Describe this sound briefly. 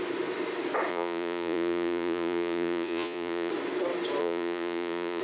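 A glass jar and dried spices being handled on a wooden board.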